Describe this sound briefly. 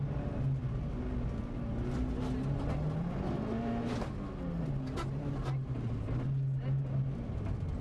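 Mitsubishi Lancer Evo IV's turbocharged four-cylinder engine heard from inside the rally car's cabin, running at steady revs.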